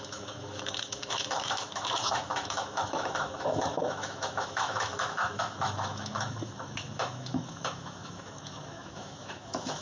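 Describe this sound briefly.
Clear plastic bag crinkling and rustling as it is handled over a stainless steel pot, in dense crackly clusters, with scrapes and knocks of a wooden spoon stirring a stew in the pot.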